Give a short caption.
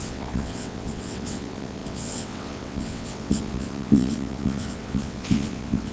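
Marker pen writing on a whiteboard.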